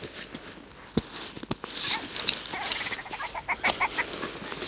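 A grouse calling with a rapid run of clucking notes from about two seconds in. Under it are the rustling and sharp clicks of a backpack being unpacked.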